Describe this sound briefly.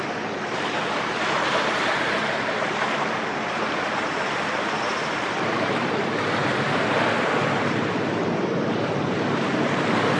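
Harbour ambience.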